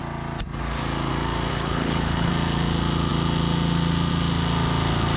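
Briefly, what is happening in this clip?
Petrol pressure washer's small engine running steadily under load, with its high-pressure water jet spraying onto the steel bed of a sawmill. The engine note dips and recovers a few times.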